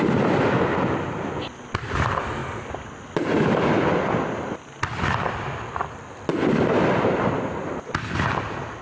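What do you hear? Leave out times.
Consumer artillery shells (Magnus Rainboom Shells) fired one after another from a launch tube and bursting in the air.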